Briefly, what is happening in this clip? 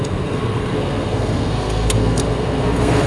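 Car driving on a wet road, heard from inside the cabin: steady engine and tyre noise with a faint steady whine.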